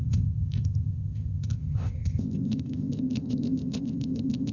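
Small steel parts of a Martini Cadet breech block clicking as the firing-pin bushing is fitted back in by hand. From about halfway a screwdriver works in the breech block, with a fast, even run of ticks, about seven a second.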